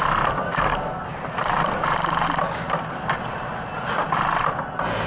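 Industrial sewing machine stitching in several short runs, with sharp clicks between them, as a collar is sewn onto a garment panel. A steady low motor hum runs underneath.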